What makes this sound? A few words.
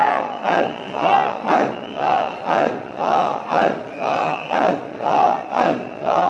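chanting crowd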